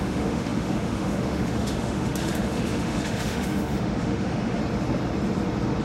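Water poured from a small plastic cup into a wok of diced bacon boiling in water, partway through, over a steady background of the boiling pot.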